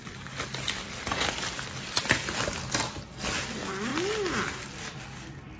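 Plastic bag wrapping crinkling and rustling, with quick snips and clicks, as it is cut and pulled open by hand around a soup container. About four seconds in, a person gives a brief hum that rises and falls in pitch.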